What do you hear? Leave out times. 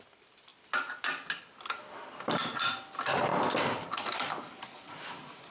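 Hose-fed butterfly air impact wrench running a quarter-inch tap into drilled holes in 1018 steel.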